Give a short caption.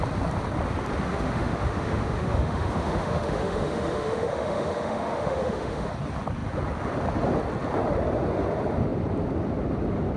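Car driving at speed on a wet road.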